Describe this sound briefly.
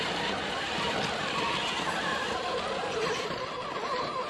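1/10-scale RC crawler's electric motor and gears whining as it drives, the pitch wavering up and down with the throttle, over a steady hiss of noise.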